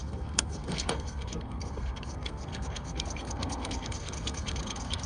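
Light metallic clicks, ticks and scratches from gloved hands fitting a part onto a new rear brake caliper, over a steady low rumble.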